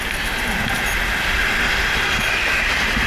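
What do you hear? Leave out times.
Road bike riding along a street, heard through a helmet-mounted action camera. Wind rumbles steadily on the microphone under a hiss of tyres and traffic that swells and fades several times.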